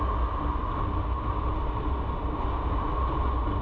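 Motorcycle running steadily at riding speed, its engine rumble mixed with steady road and wind noise.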